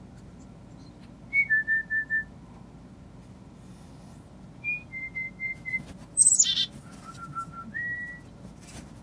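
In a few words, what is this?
whistling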